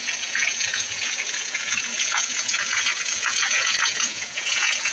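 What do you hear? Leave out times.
Heavy rain falling on a paved lane between walls: a steady hiss full of small drop patters. Rainwater also gushes from a drain pipe in the wall.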